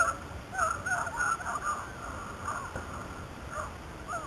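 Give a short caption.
A pack of beagles baying in short, irregular, overlapping cries, the hounds giving tongue as they trail a rabbit.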